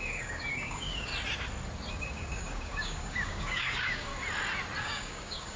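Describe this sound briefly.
Wild birds chirping and calling in a mixed chorus: short whistled notes, quick pitch glides and rapid trills.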